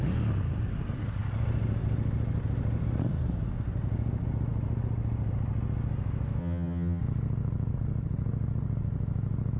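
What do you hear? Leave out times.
Motorcycle engine running on the road with wind rushing over the microphone.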